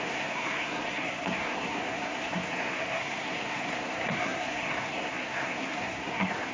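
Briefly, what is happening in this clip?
Boiled black chickpeas frying in oil and spice paste in a wok: a steady sizzle, with scattered short knocks and scrapes of the spoon stirring them.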